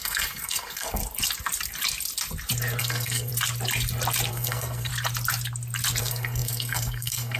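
Wooden spatula stirring a thick, wet chunky chili in a metal pot: a string of short wet clicks and slaps. About two and a half seconds in, a steady low hum starts and carries on under the stirring.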